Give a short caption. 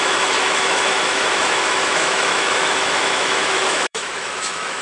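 Steady hum of parked emergency vehicles' engines running.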